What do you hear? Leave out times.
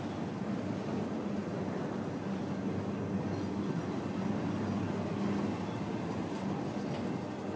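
Freight train of autorack cars rolling steadily past, with a continuous rumble of wheels on rail.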